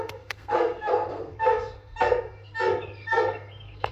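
A dog barking in a steady run, about two barks a second, around seven barks in all.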